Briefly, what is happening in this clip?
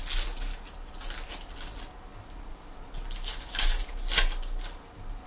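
Foil trading-card packs being torn open one after another.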